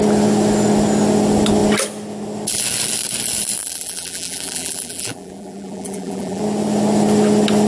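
Shielded metal arc (stick) welding with a 7018 electrode at about 80–85 amps: the arc crackles and sizzles for about two and a half seconds while a tack weld is laid. A steady hum and a sharp click come just before the arc strikes.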